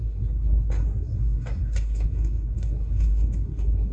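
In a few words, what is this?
sparrow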